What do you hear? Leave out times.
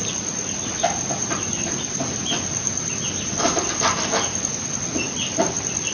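Insects trilling steadily in one high, continuous note.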